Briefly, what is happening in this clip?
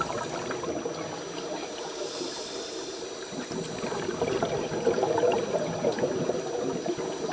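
Scuba regulator breathing heard underwater: a hiss on each inhale.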